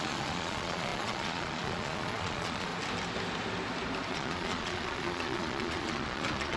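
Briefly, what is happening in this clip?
Model trains running on the layout track: a steady rolling rush of small wheels on the rails, with faint scattered clicks.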